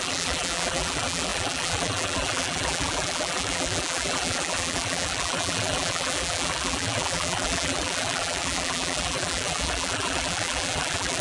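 Waterfall cascading down stepped rock ledges into a shallow pool, a steady rushing of falling water.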